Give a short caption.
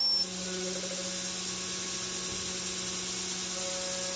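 CNC router spindle milling an aluminium plate with a small end mill. It makes a steady whine of several tones over the hiss of the mist coolant.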